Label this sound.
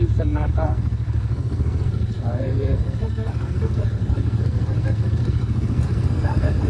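motorcycle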